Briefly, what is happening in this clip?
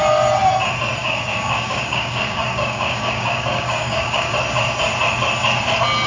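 Battery-powered toy train running around its track, its small motor whirring steadily.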